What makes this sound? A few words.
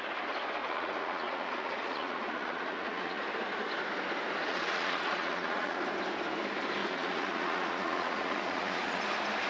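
steam train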